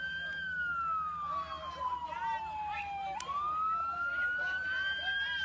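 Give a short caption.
Emergency vehicle siren on a slow wail. Its pitch rises quickly, climbs on slowly.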